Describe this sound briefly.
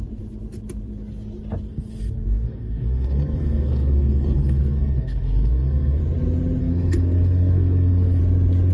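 SUV engine heard from inside the cabin while driving over sand dunes.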